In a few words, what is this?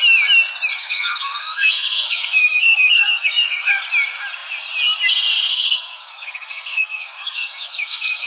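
animal chorus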